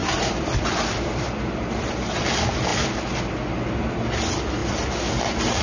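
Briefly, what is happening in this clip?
Irregular rustling and soft clicks of artificial pine garland being handled, as small light-up trees are pushed in among the branches, over a faint low hum.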